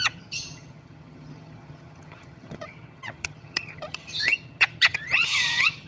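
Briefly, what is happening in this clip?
Indian ringneck parakeets chirping and squawking, with scattered sharp clicks.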